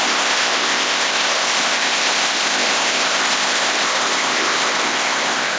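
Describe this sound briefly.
Steady, loud rush of a small waterfall, stream water cascading down a rock slab.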